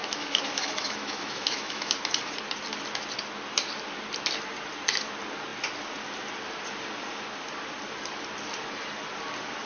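Sauce simmering in a pan with a steady sizzling bubble, while a spoon stirs cornflour slurry in a small plastic bowl, clicking and tapping against it over the first half; after that only the simmering goes on.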